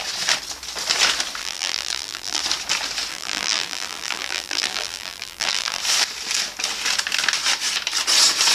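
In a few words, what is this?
printer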